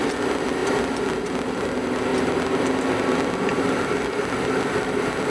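Steady car engine and tyre noise heard from inside a moving car's cabin, a low, even hum.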